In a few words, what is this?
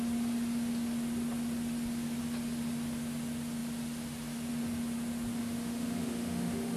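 clarinet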